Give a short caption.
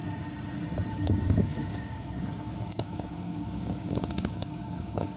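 Steady mechanical rumble of a diesel space heater running, with a constant low hum, mixed with the soft burning of a remote-canister gas camping stove turned down low. A few light clicks come and go.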